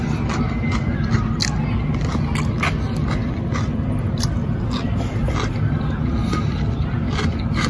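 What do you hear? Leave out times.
Close-up chewing and biting of crunchy raw cucumber salad: many small, irregular crunches and clicks.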